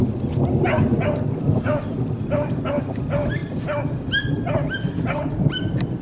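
A pack of beagles baying on a rabbit's trail: short, repeated bays from several dogs at different pitches, two or three a second, starting about half a second in, over a steady low rushing noise.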